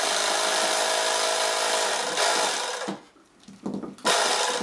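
A small electric motor running loudly and steadily for about four seconds, stopping, then running again for about a second near the end.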